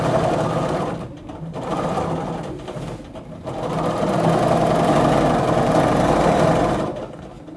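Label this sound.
sewing machine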